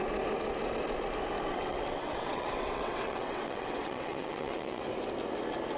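Truck engine sound running steadily and loudly, a continuous dense drone.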